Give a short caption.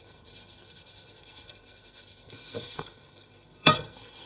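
A hand rubbing salt over the skin of a raw whole chicken, a soft rubbing with a few brief swells.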